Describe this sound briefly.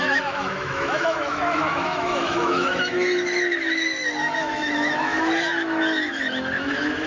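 Cars spinning donuts: the engines rev up and down again and again while the rear tyres squeal against the asphalt without a break.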